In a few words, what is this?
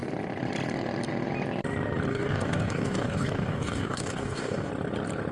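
boat engine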